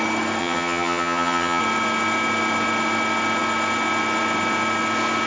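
Schiavi HFBs 50-25 hydraulic press brake running idle: a steady hum with several constant tones over even noise from its pump and motor, with no bending strokes or knocks.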